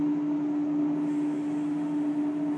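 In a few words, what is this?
textile machine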